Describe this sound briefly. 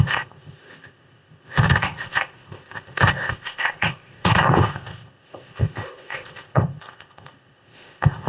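Kitchen knife dicing a shallot on a wooden cutting board.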